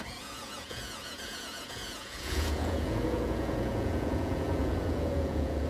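Car engine cranking on the starter for about two seconds, then catching about two and a half seconds in and settling into a steady idle. This is its first start after a head gasket replacement, and it starts right up.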